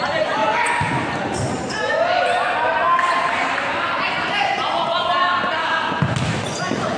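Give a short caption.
Players and spectators calling and shouting in a large hall during a futsal match, with the knocks of the futsal ball being kicked and bouncing on the court.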